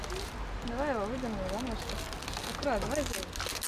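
A faint voice, then a quick run of sharp clicks and crackles near the end, from the shattered, crazed safety glass of a car's broken side window as a hand works at it.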